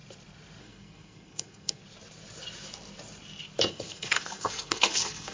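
A stainless steel ruler and sheets of card being handled on a craft mat. After a couple of light clicks, card slides and rustles, the ruler is set down with a sharp knock about three and a half seconds in, and a run of small clicks and scrapes follows as it is positioned.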